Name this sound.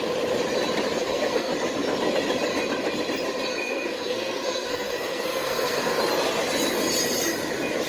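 freight train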